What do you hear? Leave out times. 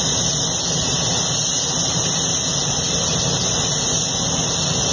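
Anest Iwata Classic Plus gravity-feed spray gun hissing steadily as compressed air atomizes paint, with a steady low rumble underneath.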